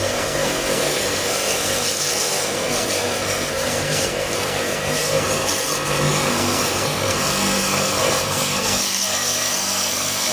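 Starq W3A electric pressure washer running steadily, its motor humming under the hiss of the water jet spraying the motorcycle; it stops abruptly near the end.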